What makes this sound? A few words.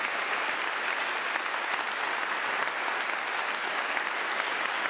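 applause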